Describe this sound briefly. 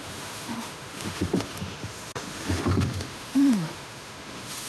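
Plastic kayak hull knocking and bumping irregularly as its occupant shifts about while it sits wedged against the bank.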